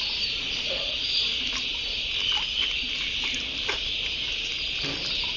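A dense, steady high-pitched chirping chorus, with a few faint clicks and a light trickle as milk runs from a squeezed packet into a bucket of water.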